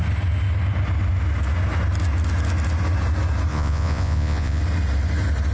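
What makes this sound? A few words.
freight train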